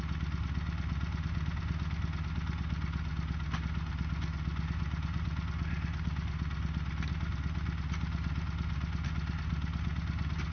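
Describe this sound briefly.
Soviet sidecar motorcycle's flat-twin engine idling steadily while stuck in snow, with a few sharp clicks on top.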